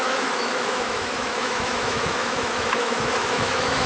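Many honey bees buzzing around an open hive, a steady hum, with one small click about three seconds in.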